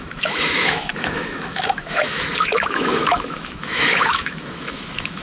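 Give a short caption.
Water sloshing and splashing irregularly as a large Murray cod is held in the shallows to revive it before release.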